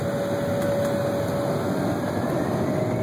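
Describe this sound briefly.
Jet airliner's turbofan engines heard from inside the cabin.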